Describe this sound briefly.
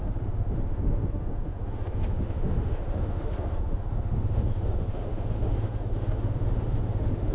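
A motorcycle engine running steadily under way, mixed with heavy wind rushing over the rider's microphone.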